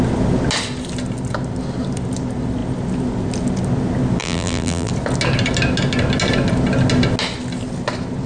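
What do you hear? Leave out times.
Wooden spatula scraping and knocking against a wok now and then as stir-fried chicken and broccoli in sauce are lifted out, over a light sizzle from the pan still on medium-high heat. A steady low hum runs underneath.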